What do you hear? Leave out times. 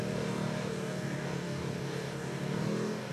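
A Polaris RZR side-by-side's engine working in deep mud.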